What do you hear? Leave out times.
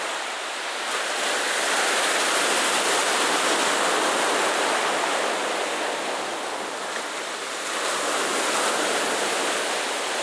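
Ocean surf breaking and washing up a sandy beach.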